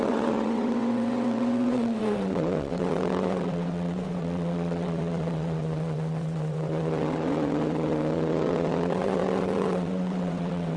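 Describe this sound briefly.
Toyota 4A-GE twin-cam four-cylinder engine heard from inside the cabin of an AE92 Corolla on the move.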